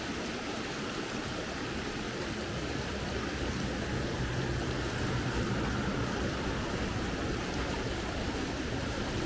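Fast-flowing mountain river rushing over rocks: a steady, even rush of water that swells slightly about midway.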